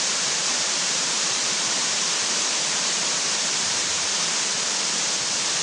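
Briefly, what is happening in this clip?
Waterfall falling down a rock face into a pool: a steady, unbroken hissing rush of water.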